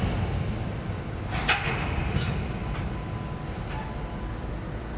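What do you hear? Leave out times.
CSX EMD GP40-2 and GP38-2 diesel locomotives rolling slowly past close by with a boxcar: a loud, steady diesel rumble under repeated clicks and clanks of wheels over rail joints, with a faint thin wheel squeal.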